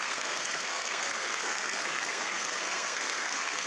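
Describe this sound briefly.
A theatre audience applauding steadily: the dense, even clatter of many hands clapping at once, with no break.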